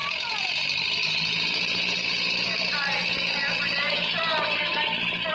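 Oliver 66 tractor's four-cylinder engine working under load as it pulls a weight-transfer sled: a loud, steady drone that settles onto a held note about a second in. Voices talk over it.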